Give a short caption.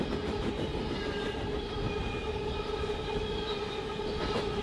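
Norfolk Southern freight train passing: a steady rumble of cars rolling on the rails, with a sustained whine running throughout.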